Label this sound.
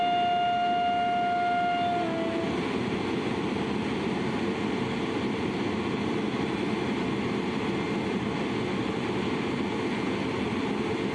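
train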